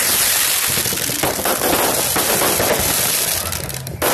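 Aerial fireworks bursting overhead in a dense run of rapid pops and bangs. It eases off slightly just before a loud new burst near the end.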